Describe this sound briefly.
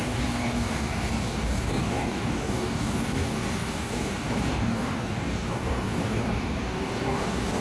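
Seibu 20000-series electric commuter train pulling out of a station stop and running along the platform, its motors and wheels making a steady rumble.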